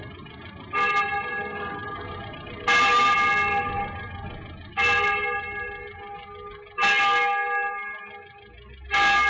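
A church bell tolling, five strokes about two seconds apart, each ringing on until the next. Under it runs a low rumble of wind and road noise from the moving camera.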